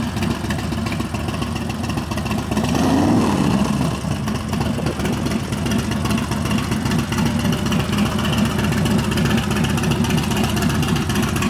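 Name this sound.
motorcycle engine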